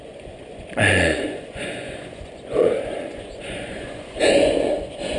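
A rider breathing heavily, out of breath from pedalling: four loud breaths, just under two seconds apart.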